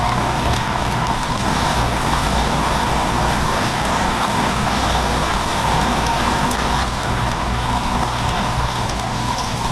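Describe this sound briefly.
Seafood risotto broth with mussels and prawns boiling hard in a frying pan over a gas flame, a steady bubbling sizzle over a low hum.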